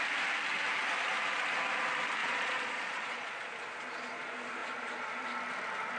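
Bachmann Blue Pullman model train running on its track, its Howes DCC sound playing diesel engine sound from the power cars over the rush and rumble of the model running. The sound fades about three seconds in, then builds again as the train comes closer.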